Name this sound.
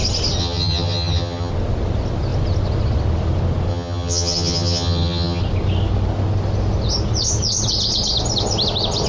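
bird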